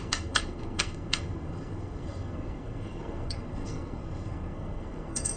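Crisp fried kachori shell cracking as fingers break open its top: a quick run of sharp crackles in the first second and a half, the sound of a very crisp, flaky shell. A short, louder sharp noise comes near the end.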